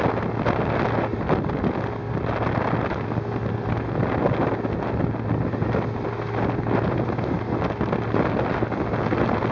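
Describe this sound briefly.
Motorboat underway at speed: a steady low engine drone beneath rushing water and heavy wind buffeting on the microphone, swelling and easing irregularly.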